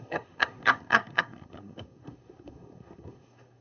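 A woman laughing in about five short bursts, then small clicks and rustles as the phone camera is handled and steadied.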